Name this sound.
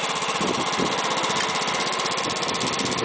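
sawmill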